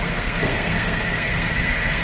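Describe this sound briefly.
An engine idling: a steady low hum with a thin, steady high whine above it.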